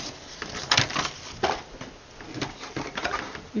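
Scattered soft clicks and rustles from handling a heart rate monitor watch and its instruction booklet, a few sharp ticks about a second apart; a woman starts speaking near the end.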